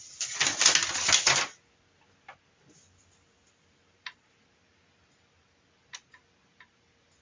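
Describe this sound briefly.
A folded paper instruction sheet rustling as it is unfolded and handled.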